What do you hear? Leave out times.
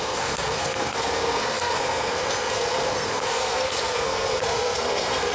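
Steady rain and running water on a wet outdoor court, with scattered sharp ticks of drops.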